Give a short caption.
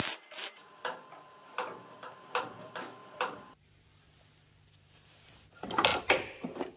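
Clicks, taps and knocks of steel tubing and tools being handled and fitted.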